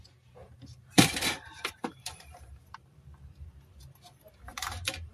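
Small hard objects clattering and clicking as tools are handled at a TV repair bench during soldering: one sharp clatter about half a second in, a few light clicks just after it, and another short rattle near the end.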